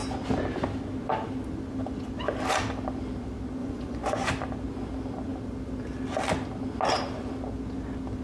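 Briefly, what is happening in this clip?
Chef's knife cutting through peeled carrots and striking a wooden cutting board.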